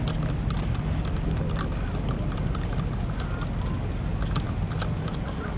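Outdoor street ambience: a steady low rumble of wind buffeting the microphone, with irregular light clicks and faint short chirps over it.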